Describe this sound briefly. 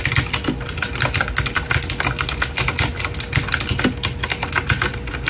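Fast, continuous typing on an E-Element Z-88 mechanical keyboard with blue switches: a dense, unbroken stream of clicky keystrokes.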